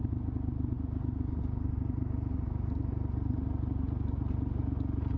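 Suzuki DRZ400 SM's single-cylinder four-stroke engine running at a steady, even pace while riding, heard close up from the bike.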